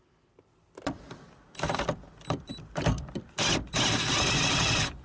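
DeWalt cordless impact driver running a bolt down through a seat track bracket into the truck floor: a couple of short spells of hammering, then one longer run of about a second and a half near the end as the bolt is driven home. A few knocks of the tool and hardware being handled come before it.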